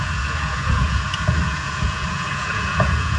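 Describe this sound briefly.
Quarter midget race car's Briggs & Stratton Animal single-cylinder engine running at a steady pitch, with wind buffeting the microphone in a heavy low rumble.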